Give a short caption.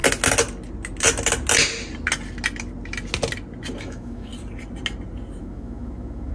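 A plastic toy knife cutting a velcro-joined toy strawberry apart. There are sharp plastic clicks and taps.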